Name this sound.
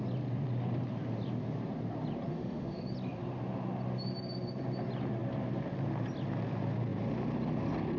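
car engine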